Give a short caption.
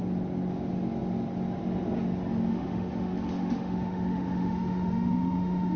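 SMRT C151 train car with the steady hum of its onboard equipment.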